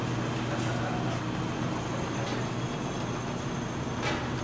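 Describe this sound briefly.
Automated bottle-filling and conveyor line running steadily: a continuous machine hum and rattle, with a couple of sharp clicks.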